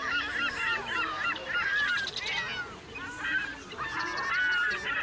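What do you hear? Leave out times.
A flock of birds calling.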